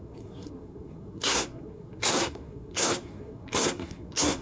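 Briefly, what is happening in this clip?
A person's short, noisy breaths through the nose or mouth.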